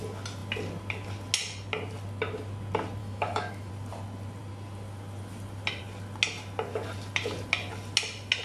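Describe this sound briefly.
A wooden spoon stirring sautéing onions in a stone-coated pot, knocking and scraping irregularly against its sides and base.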